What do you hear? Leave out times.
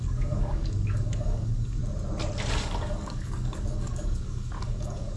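Dishes being washed by hand in a plastic basin of water: water splashing and dripping as a small metal bowl is rinsed, with a few sharp clinks of metal, three of them louder than the rest.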